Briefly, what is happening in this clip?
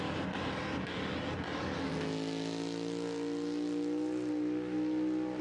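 Pickup truck engines at full throttle pulling a weight-transfer sled.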